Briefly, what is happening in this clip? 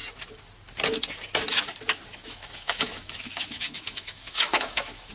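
Machete blade chopping and shaving along bamboo strips as they are trimmed and split: many sharp, irregular knocks and scrapes, coming in quick clusters.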